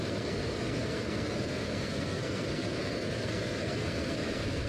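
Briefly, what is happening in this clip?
Steady, even rush of water pouring over a dam into a spring-fed stream.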